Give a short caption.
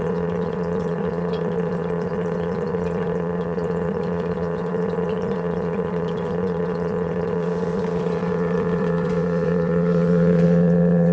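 Aquarium equipment running with a steady hum and water trickling.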